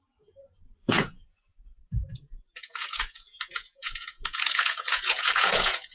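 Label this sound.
card pack wrapper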